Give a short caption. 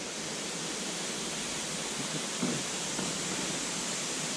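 Waterfall cascading over rocks, a steady rush of falling water.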